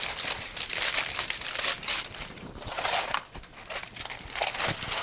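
Aluminium foil crinkling and crumpling as hands pull it open from around a brisket, in uneven rustles and crackles.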